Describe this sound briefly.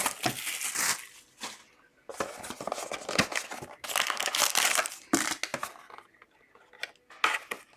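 Plastic shrink-wrap being torn off a sealed Panini Playbook football card box and crumpled, in irregular bursts of crinkling and tearing.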